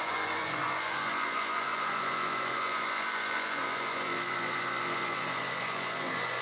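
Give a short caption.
Corded electric jigsaw cutting a curve through a thick weathered wooden board.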